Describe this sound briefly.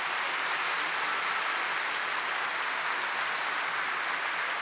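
Large audience applauding.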